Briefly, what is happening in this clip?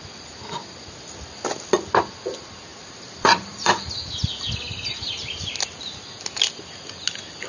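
Kitchen-handling knocks and clicks of glass and plastic bowls and utensils on a wooden table while stuffing is mixed.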